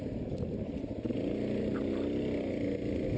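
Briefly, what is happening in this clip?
Enduro dirt bike engine running hard.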